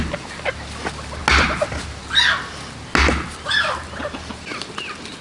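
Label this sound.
poultry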